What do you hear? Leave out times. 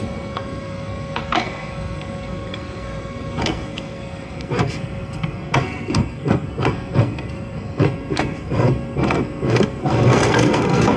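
Steel wire being worked by hand through the guide rollers of a chain link fence machine.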